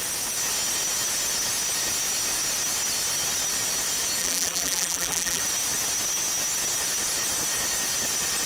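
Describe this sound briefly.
Temple aarti din: a continuous clangour of many ringing bells and percussion, so loud that the recording is overloaded into an unbroken steady roar.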